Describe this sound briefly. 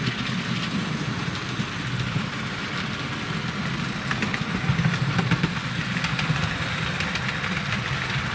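Model trains running on a layout: a steady whirring and rattling of wheels and motors on the track. The sound changes abruptly a few times.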